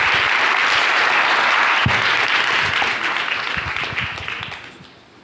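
Audience applauding, fading out and dying away about four and a half seconds in, with a single sharp thump about one and a half seconds in.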